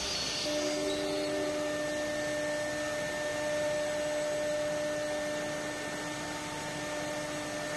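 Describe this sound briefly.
Fiber cement board grooving and slot milling machinery running: a steady, vacuum-like whirring noise with a constant hum.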